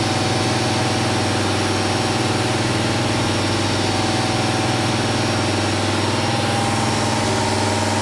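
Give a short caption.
1995 Haas VF-3 CNC vertical mill cutting metal with an end mill: a steady spindle and cutting drone with several held tones, over an even hiss.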